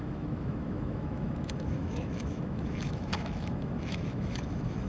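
Steady rumble of road traffic from a nearby highway. About one and a half seconds in, a run of roughly eight light, sharp clicks over about three seconds.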